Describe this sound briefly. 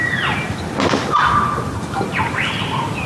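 Several birds singing and calling over one another.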